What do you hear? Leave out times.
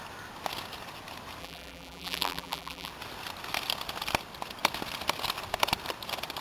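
Wet keepnet holding a catch of carp and silver fish being pulled open and handled.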